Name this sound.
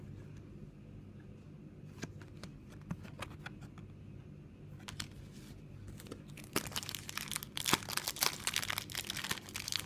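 foil packet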